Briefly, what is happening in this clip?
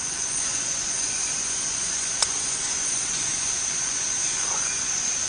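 Steady high-pitched drone of insects in the trees, crickets or cicadas, holding one even pitch throughout.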